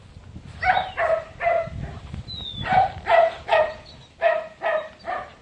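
Dog barking: nine short, high-pitched barks in three quick groups of three.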